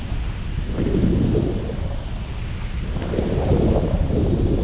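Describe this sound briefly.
Wind buffeting the microphone of a camera on a selfie stick during a tandem paraglider flight.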